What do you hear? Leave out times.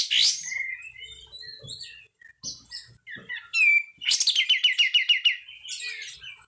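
Olive-winged bulbul (kapas tembak) singing loud, harsh phrases of rapid chattering notes in about five bursts, with softer single calls between them.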